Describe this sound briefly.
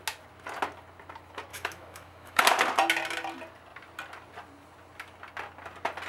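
A vacuum cleaner's plastic housing being pulled apart by hand: scattered clicks and knocks.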